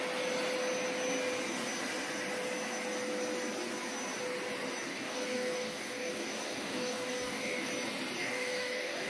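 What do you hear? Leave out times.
Hoover Power Scrub Deluxe FH50150 carpet washer's suction motor spinning up and running steadily with a whine, pulling excess water out of the carpet on a drying pass with the solution trigger not pressed.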